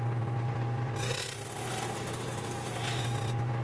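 Metal lathe running with a steady motor hum, and a cutting tool scraping on the spinning workpiece from about a second in until shortly before the end.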